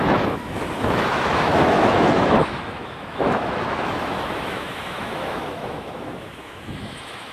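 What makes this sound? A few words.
wind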